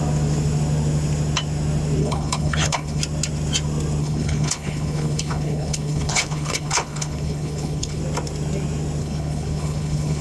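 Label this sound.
engine pulley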